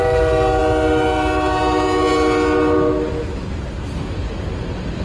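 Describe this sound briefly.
Freight locomotive horn sounding three blasts.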